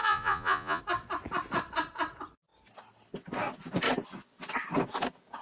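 Laughter, a run of quick pulses tailing off and stopping about two and a half seconds in. Then a plate is set down on a hard table with a couple of clattering knocks and some handling noise.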